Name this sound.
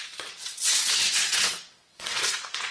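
paper mailer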